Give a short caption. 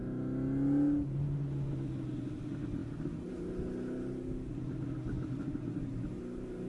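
1992 Honda CB750 Nighthawk's carburetted air-cooled inline-four running on the road through its stock exhaust without mufflers, its pitch rising under acceleration and dropping at each gear change.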